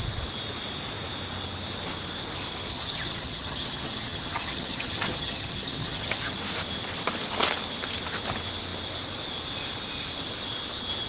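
Steady, high-pitched drone of insects, with a few faint clicks and rustles of footsteps through leaf litter.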